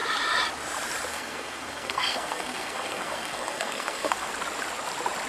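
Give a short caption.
Shallow rocky stream running steadily.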